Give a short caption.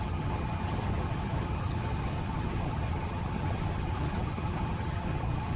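Air conditioner running.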